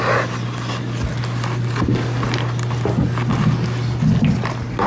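Wooden spoon stirring thick glue slime in a clear plastic bowl: faint scattered squelches and scrapes, with one sharp knock near the end, over a steady low hum.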